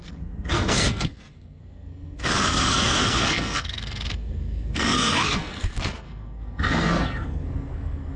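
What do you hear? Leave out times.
Small FPV drone's motors and propellers spinning up in short bursts, a dozen or so.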